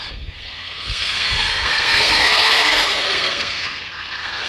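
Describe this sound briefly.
Radio-controlled off-road car passing close by on a dirt track.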